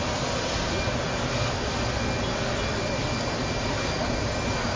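Wood turbo stove burning hard, its small 12-volt electric blower forcing air into the wood fire: a steady rushing noise with no breaks.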